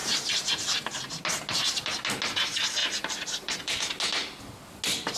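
Chalk writing on a blackboard: a quick, uneven run of sharp taps and scratches as letters are written, with a brief pause about four and a half seconds in.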